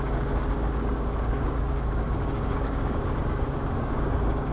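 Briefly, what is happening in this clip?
Cabin noise of a Robinson R44 helicopter in flight: the piston engine and rotors running with a steady, unbroken drone as it descends to land.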